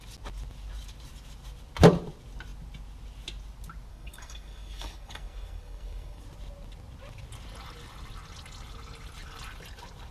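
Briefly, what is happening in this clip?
Cordless ratchet spinning the perimeter bolts out of an automatic transmission's oil pan in many short irregular bursts.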